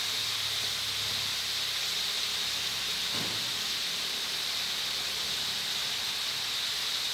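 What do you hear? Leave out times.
Sun-dried beef strips and pandan leaves deep-frying in a wok of hot oil: a steady, even sizzle.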